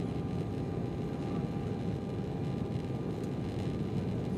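Cabin noise of an Embraer 195 climbing just after takeoff: a steady low roar from its two GE CF34-10E turbofans at climb power and the airflow over the fuselage, with faint steady whining tones above it.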